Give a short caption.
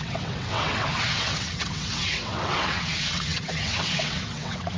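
Hands crumbling a dry sand-cement block into a tub of muddy water, with gritty crunching and crackling, small splashes and sloshing as the wet grit is swished and rubbed around the tub.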